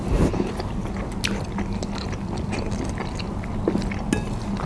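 Close-miked eating sounds: chewing and mouth noises, with scattered light clicks of metal forks against plates and teeth.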